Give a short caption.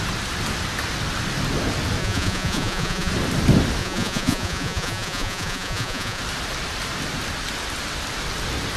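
Heavy thunderstorm: steady rain with rolls of thunder.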